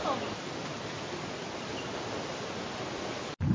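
Steady, even outdoor background rush with no distinct events, and a brief faint voice just after the start. It cuts off abruptly a little before the end.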